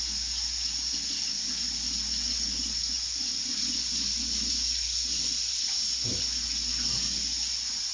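Kitchen faucet running in a steady stream into the sink as gloved hands rinse raw poultry under it, with a faint knock about six seconds in.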